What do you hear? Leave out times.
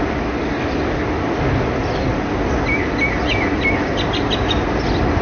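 Small birds chirping now and then over a steady low outdoor rumble.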